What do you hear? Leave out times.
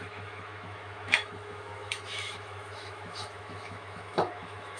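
Steel kitchenware being handled: four short, sharp clinks and knocks of steel plates and bowls, spread out.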